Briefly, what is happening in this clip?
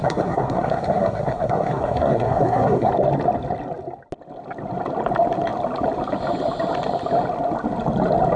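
Underwater sound of a scuba diver breathing through a regulator.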